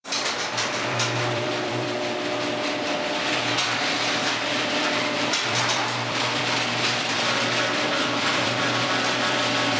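Overhead garage door opening, its motorised opener humming steadily while the door rattles and rumbles up its tracks.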